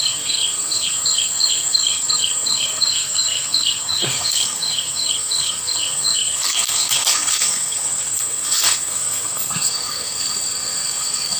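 Insects calling: a rhythmic high chirping about three times a second, which stops about six seconds in, over a steady high-pitched drone. A few short clicks and rustles come around six and a half to eight and a half seconds in, and a different steady high tone sets in near the end.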